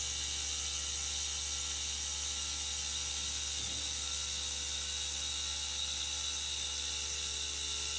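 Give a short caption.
A 5-axis CNC router's 12 kW water-cooled spindle running steadily, a high whine with many steady tones over the hiss of the tool cutting granite under a coolant water spray.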